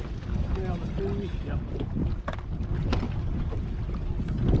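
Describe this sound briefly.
Wind buffeting an open-air boat microphone.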